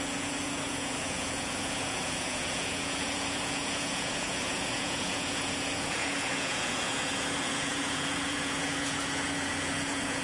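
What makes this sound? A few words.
machinery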